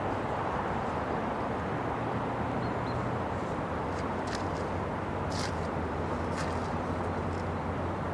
Онежская наб., Петрозаводск, Респ. Карелия, Россия - On the shore of lake Onega
On the shore of lake Onega. You can hear footsteps and the noise of cars passing on the road nearby. Faintly heard the chirping of birds.
Северо-Западный федеральный округ, Россия, 12 February 2020, 16:42